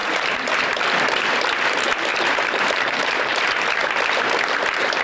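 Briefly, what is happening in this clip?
Audience applauding, a dense, steady clapping that neither builds nor fades.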